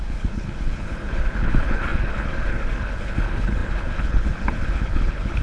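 Wind buffeting the camera microphone over the rumble and rattle of a Jamis Dakar XCT Pro full-suspension 650b mountain bike rolling fast on dirt singletrack, with many small knocks from the tyres and frame over the rough trail.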